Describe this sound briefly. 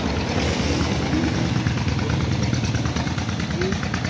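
Small motorcycle engine running steadily at idle, a rapid, even putter, with a few faint voices in the background.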